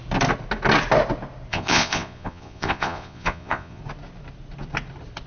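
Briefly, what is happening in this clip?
A sheet of paper handled and slid into the rear paper feeder of an Epson L3250 ink-tank printer.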